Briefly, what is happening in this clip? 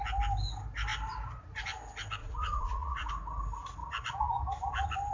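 Sooty-headed bulbul calling: a few quick runs of short repeated notes, over sharp ticking sounds that come in small groups.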